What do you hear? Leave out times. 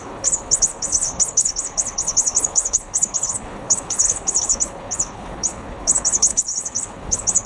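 A cat's toy mouse chirping like a bird.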